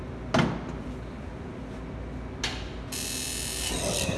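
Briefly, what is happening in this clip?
Stainless saucepan set down with a metallic clank on a commercial gas wok burner.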